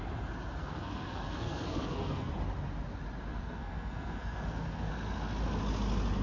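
Street traffic: cars driving past, their tyre and engine noise swelling twice as they go by.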